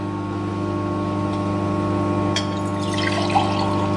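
Steel spoon stirring thin, runny semolina idli batter in a plastic bowl, wet and sloshy, with a few light clinks of the spoon against the bowl over a steady low hum.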